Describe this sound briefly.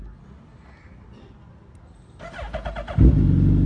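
Suzuki Hayabusa inline-four engine.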